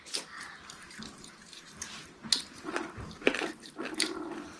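Eating sounds: chewing and soft wet mouth smacks with scattered small clicks, a few sharper ones in the second half.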